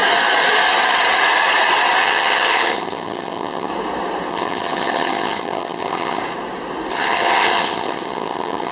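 Toy radio-controlled tank running on asphalt: a loud rushing, grinding noise from its drive and tracks that stops suddenly about two and a half seconds in, with a second, shorter burst around six and a half seconds in.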